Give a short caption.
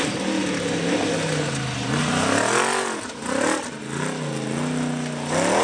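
Formula Offroad buggy engine revving hard under wide-open throttle as the buggy claws up a loose dirt hill. The pitch rises and falls again and again as the wheels spin and catch.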